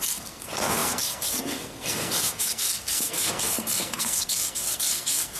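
Sandpaper rubbed by hand in quick back-and-forth strokes over the braking surface inside a Maruti Suzuki Wagon R's cast-iron rear brake drum, scouring it clean during a wheel service.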